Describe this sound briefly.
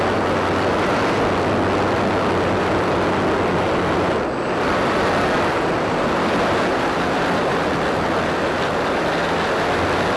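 Model airplane's motor and propeller running in flight, heard from a camera mounted on the plane, with a loud steady rush of wind and prop wash over the microphone. A low propeller hum comes and goes with the throttle.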